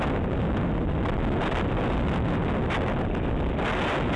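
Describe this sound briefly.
Heavy wind noise buffeting the camera microphone of a mountain bike descending a dirt downhill trail, mixed with rumble and irregular jolts from the tyres and bike over the rough ground.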